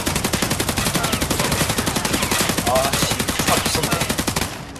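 A long, rapid burst of machine-gun fire that cuts off abruptly near the end, as the ammunition runs out.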